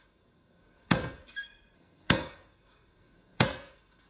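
A large kitchen knife chopping three times into the shell of a dehusked young Thai coconut on a wooden cutting board, each blow a sharp thwack about a second apart. The shell has not yet cracked open.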